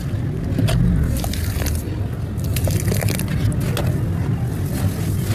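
Hands crushing and crumbling dry, gritty grey dust and lumps, with crackling crunches that cluster in the middle, then squishing them into wet grey slurry.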